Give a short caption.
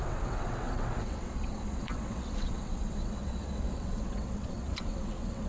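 Steady chirping of insects over a low outdoor rumble.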